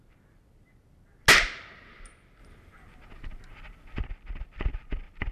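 A single hunting-rifle shot at a driven wild boar about a second in, loud with a short echoing tail. From about three and a half seconds in, quick footsteps, about three a second, as the shooter hurries along a gravelly forest track.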